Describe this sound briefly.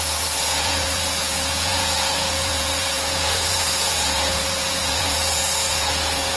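Canister vacuum cleaner running steadily, a continuous motor hum with a steady whine and airflow hiss as it vacuums the floor. A few brief knocks stand out over it.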